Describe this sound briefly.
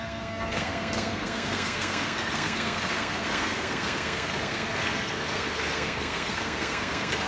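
Fully automatic horizontal hydraulic baler running: a steady, dense mechanical noise with a hydraulic pump hum.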